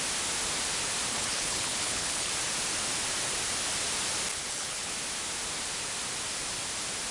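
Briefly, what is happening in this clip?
Speaker-test noise.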